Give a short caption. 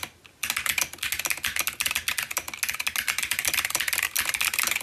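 Fast typing on a mechanical keyboard with stock Zeal Clickiez switches, an FR4 plate and a clear acrylic case: dense runs of sharp key clicks broken by brief pauses.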